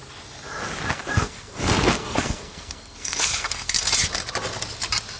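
Hands handling a tape measure: rustling and scraping, then a run of small sharp clicks near the end as it is set against the suspension to measure the ride height.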